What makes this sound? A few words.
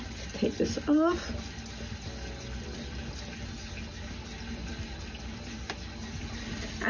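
faucet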